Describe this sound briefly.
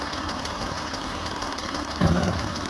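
Massey Ferguson 135 tractor engine running steadily at idle while the Danelander hopper is worked by its hydraulic cylinder, with two heavy clunks.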